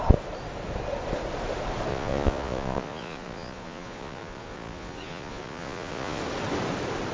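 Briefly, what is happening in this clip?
Open-sea water noise with wind buffeting the microphone, from a small canoe on the water.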